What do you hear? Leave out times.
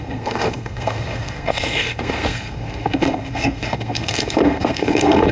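Cardboard keyboard box being unpacked by hand.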